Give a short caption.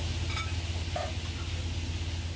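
Steady low hum and even hiss of the fishing cutter's engine and machinery below deck.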